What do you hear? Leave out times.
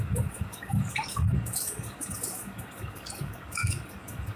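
Several people eating fuchka (pani puri) fast: crisp puri shells cracking and being dipped in water, with wet chewing and many small sharp clicks throughout.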